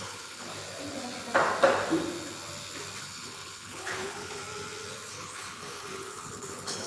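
Tattoo machine running steadily with a faint wavering hum while the needle works into the skin of the neck. A brief louder noise comes about one and a half seconds in.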